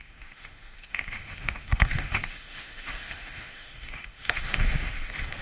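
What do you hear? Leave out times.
Skis hissing through soft snow, the swish swelling and fading with each turn.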